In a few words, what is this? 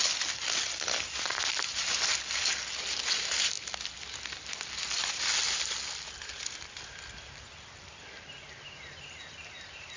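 leaf litter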